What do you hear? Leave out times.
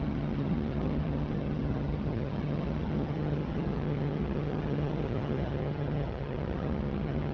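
Steady wind rushing over the microphone, mixed with the wash of surf breaking on the beach below.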